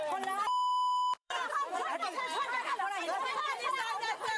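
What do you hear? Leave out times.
Heated shouting of several women fighting, voices overlapping.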